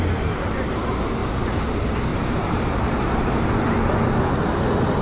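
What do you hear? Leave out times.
City street traffic.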